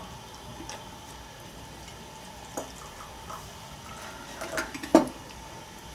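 Tea being poured from a steel teapot into glass tea glasses, a faint trickle with a few light clinks of glass and tableware.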